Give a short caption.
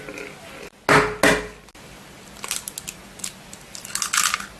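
Spiral wire egg separator and eggs clinking against glass mixing bowls in a run of small clicks, with two sharp knocks.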